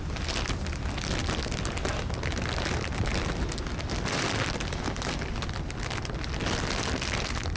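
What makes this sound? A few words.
plastic wrapping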